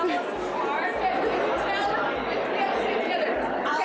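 Many voices talking at once: a steady babble of chatter with no single voice standing out.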